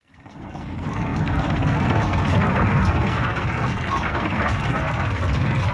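Large clockwork gears turning: a dense run of clicks over a low rumble. It fades in from silence over about the first second, then runs steadily.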